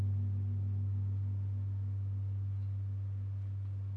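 A large flat gong on a floor stand ringing on after a soft-mallet strike: a deep, low hum with overtones that waver slowly, fading gradually.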